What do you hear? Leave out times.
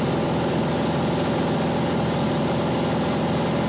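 Grumman Yankee light plane's four-cylinder Lycoming engine and propeller, heard from inside the cockpit, running steadily in flight as a loud, even drone.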